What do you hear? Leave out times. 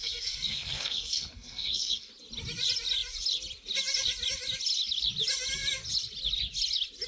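Goats bleating.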